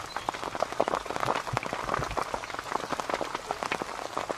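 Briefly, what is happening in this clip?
Rain falling on the fabric of a rooftop tent, heard from inside: a steady, dense spatter of drop taps with an occasional louder single drop.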